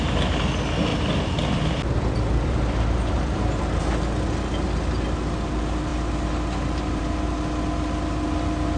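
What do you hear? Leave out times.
Heavy diesel engines of excavators and other earth-moving machinery running steadily, a constant drone with a fixed pitch.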